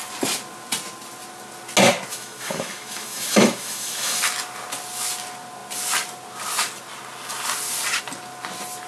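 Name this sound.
broom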